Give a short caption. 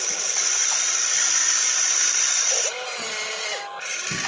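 Radio-controlled excavator's electric motors whining as it digs, swings and lifts its boom, the whine starting and stopping and shifting in pitch with each movement.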